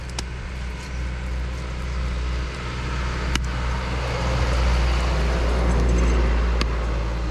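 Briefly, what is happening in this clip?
Road traffic running close by.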